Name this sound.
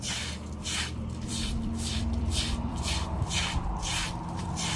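scraping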